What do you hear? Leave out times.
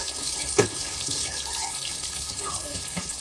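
Chicken lumpia frying in hot oil in a metal pan, a steady sizzle.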